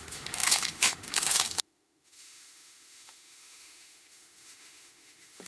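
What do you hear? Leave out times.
Slime squeezed and pressed flat by hands, giving fast, irregular crackling pops and squishy clicks.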